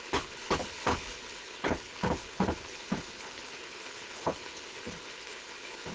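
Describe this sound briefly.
Diced onions, bell peppers and tomatoes sizzling in an Instant Pot's stainless steel inner pot on the sauté setting.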